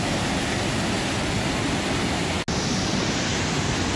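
Floodwater pouring through a hydro dam and churning into whitewater: a loud, steady rush. The sound cuts out for an instant about two-thirds of the way through, then carries on slightly hissier.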